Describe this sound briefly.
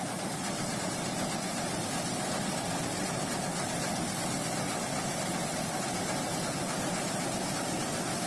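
Combine harvester running as it cuts wheat: engine and threshing machinery making a loud, steady mechanical noise.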